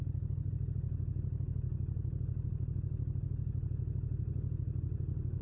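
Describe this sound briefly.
Yamaha MT-07's 689 cc parallel-twin engine idling steadily at a standstill.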